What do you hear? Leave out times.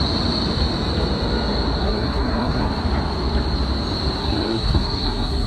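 Yellow BVG low-floor tram rolling into the stop past the microphone, its wheels rumbling on the rails.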